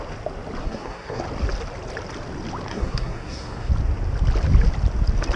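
Light creek water splashing and dripping as a hooked small bass is handled at the surface. From about three and a half seconds in, a low rumble of wind buffeting the microphone grows louder.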